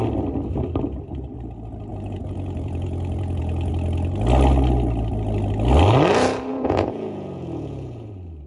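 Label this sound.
car exhaust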